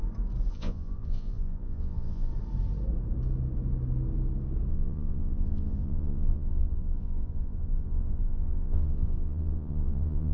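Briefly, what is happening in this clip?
Car engine and road noise heard from inside the cabin while driving: a steady low rumble.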